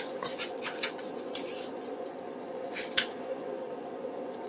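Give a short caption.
Paper envelopes being handled and pressed down onto a cutting mat: soft paper rustles.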